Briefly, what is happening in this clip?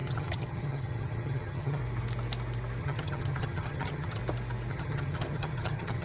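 A silicone-coated whisk beats thickening pan-drippings gravy in a steel saucepan, making a steady run of small clicks, scrapes and wet slaps against the sides and bottom of the pot. A steady low hum sits underneath.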